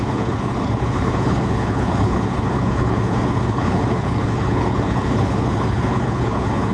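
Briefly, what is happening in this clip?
Ag-Cat agricultural biplane's engine running steadily at an unchanging pitch, with a strong low note underneath.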